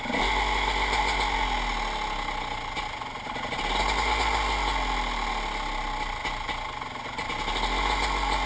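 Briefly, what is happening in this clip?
Dirt bike engine idling, with the throttle blipped several times so the pitch rises and falls.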